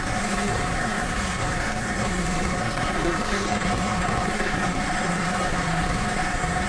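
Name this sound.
RC plane motor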